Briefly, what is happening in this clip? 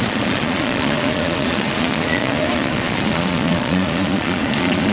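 The engine of a large bulk carrier passing close at slow speed: a steady low hum under an even rush of wind and water.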